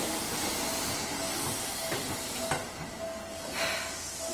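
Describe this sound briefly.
Seibu 2000-series electric train slowing to a stop at a platform.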